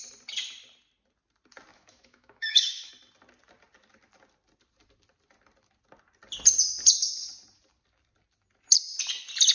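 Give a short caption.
Pet lovebirds chirping.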